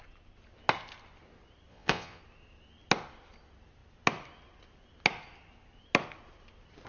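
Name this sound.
hatchet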